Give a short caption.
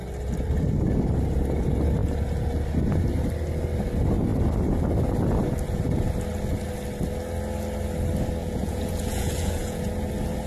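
Small fishing boat's motor running steadily while trolling.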